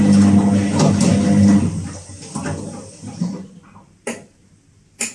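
Whirlpool TDLRS 70210 top-loading washing machine running: a steady motor hum with knocks over it, fading out about one and a half seconds in. Two short sharp sounds come near the end.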